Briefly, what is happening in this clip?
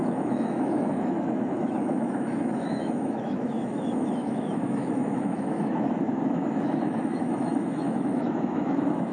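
GEU20 diesel-electric locomotive hauling a passenger train across a steel truss river bridge: a steady rumble of engine and wheels on the bridge spans.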